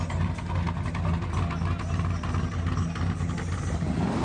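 Classic muscle car engine idling steadily with a low, even note.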